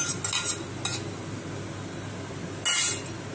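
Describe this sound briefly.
A steel spoon clinking and scraping against a steel mixing bowl as the last of the beaten egg is emptied into the pan.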